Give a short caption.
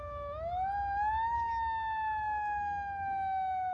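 Fire engine siren rising quickly in pitch.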